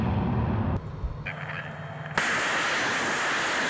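Rocket motors of a 220 mm BM-27 Uragan multiple rocket launcher firing. A low rumble breaks off about a second in. About two and a half seconds in, the sudden loud, steady rush of a launch begins.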